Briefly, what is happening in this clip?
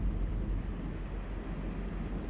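Passenger cruise boat under way: a steady low engine drone mixed with the rush of water churned up in its wake.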